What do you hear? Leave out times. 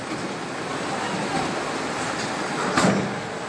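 Automatic pouch powder filling and packing machine running: steady mechanical clatter.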